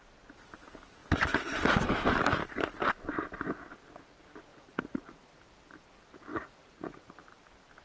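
Handling noise from a pole-mounted action camera being turned around: a loud rubbing, scraping rumble about a second in that lasts about two seconds, followed by scattered clicks and knocks.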